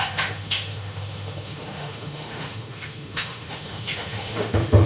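Kitchen handling sounds: a few light clicks and knocks of utensils and dishes over a steady low hum, with a louder clatter near the end.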